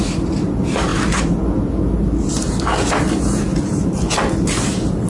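Paper pages of a ring-bound junk journal made from a vintage Little Golden Book being turned by hand: soft, brief page rustles and flicks, several of them spread through the clip, over a low room hum.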